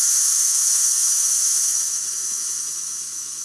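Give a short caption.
Four-cylinder oscillating model marine engine running on compressed air, its exhaust a steady hiss.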